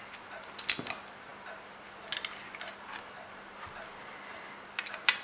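Light metal clicks and taps of a nipple wrench working the percussion nipples out of a cap-and-ball revolver's cylinder, in small clusters about half a second in, midway and near the end.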